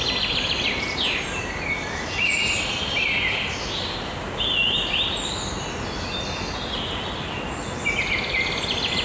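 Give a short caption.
Woodland birdsong: several small birds singing at once, with quick trills and short whistled phrases, over a faint steady hiss.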